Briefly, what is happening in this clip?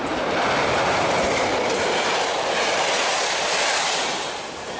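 Locomotive-hauled passenger train passing close by: the coach wheels clatter over rail joints in a steady run of clicks.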